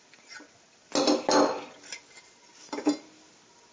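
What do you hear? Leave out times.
Small painted steel toy snow plow parts clinking and knocking as they are handled and set down on a wooden workbench: a scattered series of light metallic clicks and taps.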